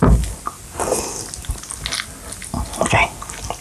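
A fork twirling and mixing sticky, creamy carbonara spaghetti in a bowl: wet squishing with several knocks and scrapes of the fork against the bowl, the loudest a heavy thump just after the start. A sharp click comes just before the end, then the sound cuts off suddenly.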